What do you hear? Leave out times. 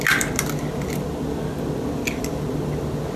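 A raw egg broken open by hand over a plastic bowl.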